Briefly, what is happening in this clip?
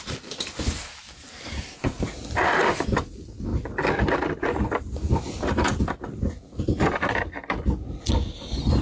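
Gloved hands handling and setting down clear plastic display easels on a table: irregular light clicks and rustles.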